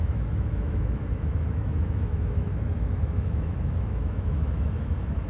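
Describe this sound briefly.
Steady low rumble of distant aircraft engines running at taxi power.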